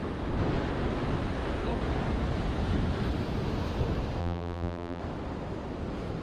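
Ocean surf breaking and washing over coastal rocks: a steady, loud wash of foaming whitewater.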